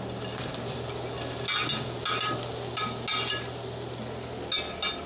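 Fried potato cubes being slid off a ceramic plate into a skillet of frying chorizo. A spatula and the plate clink and scrape against the pan about seven times in short clusters, with a faint steady sizzle underneath.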